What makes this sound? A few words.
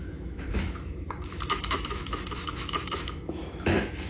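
wig handling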